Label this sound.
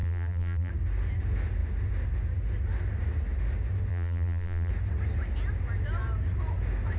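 screaming riders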